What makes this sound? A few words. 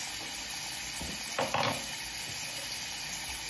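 hiss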